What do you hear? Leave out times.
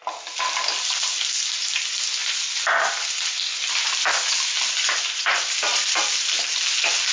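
Chopped red onion sizzling in hot oil in a non-stick frying pan, with a wooden spoon scraping and tapping the pan as the onion is stirred.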